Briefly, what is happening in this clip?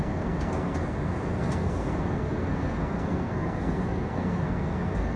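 Paint booth ventilation running with a steady low hum, with a compressed-air paint spray gun hissing in spraying passes.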